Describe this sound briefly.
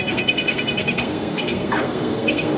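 Motorized treadmill starting up: the console beeps as its buttons are pressed.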